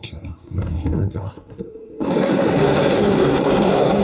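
An electric sewing machine starts stitching about two seconds in and runs steadily, sewing binding along a quilt's edge.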